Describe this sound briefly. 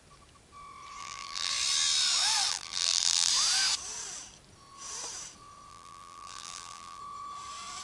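Radio-controlled scale-model Hanomag HC 260 excavator working: its small electric motors whine in bursts that rise and fall in pitch as the boom, arm and tracks move. Under them runs a steady high hum that drops out and comes back a few times.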